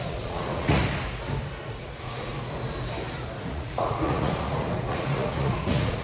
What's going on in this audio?
Soundscapes > Indoors
AMBSprt-Samsung Galaxy Smartphone, CU Bowling Alley, Ball Drops, Pins Crash, Walla Nicholas Judy TDC
A bowling alley ambience - bowling ball drops, pins crash and walla.